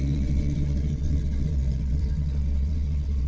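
Steady low rumble of car engines at walking pace, heard from inside a car's cabin.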